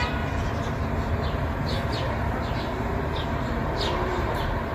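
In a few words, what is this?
car horn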